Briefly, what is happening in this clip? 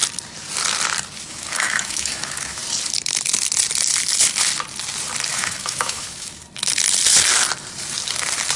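Soap being crushed and crumbled.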